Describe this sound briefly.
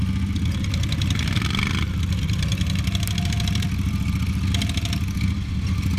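Racing lawn mower's engine running steadily at speed, heard close up from the driver's seat, with a few sharp knocks scattered through.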